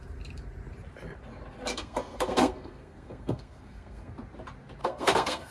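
IKEA Maximera drawer-front fitting being released with a screwdriver: a cluster of clicks and clacks about one and a half seconds in, and another near the end as the front bracket comes off the drawer side.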